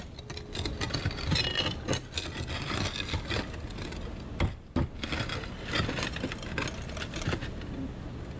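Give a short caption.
A metal pry bar scraping and knocking against concrete roof tiles as it works them loose: irregular sharp clicks and knocks mixed with scraping.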